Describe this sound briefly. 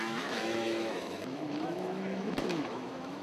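Several runabout jet ski engines racing at high revs, their pitch climbing and dropping constantly as throttles open and close, the engines overlapping one another.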